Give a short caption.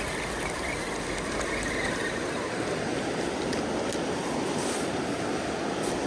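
Steady rush of a fast, high river running past the bank, with a few faint clicks.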